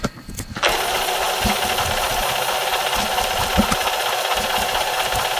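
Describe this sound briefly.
A few faint clicks.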